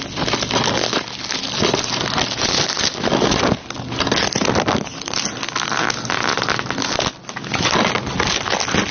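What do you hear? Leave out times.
Plastic shrink wrap being torn and peeled off a DVD case: continuous crinkling with frequent sharp rips and clicks.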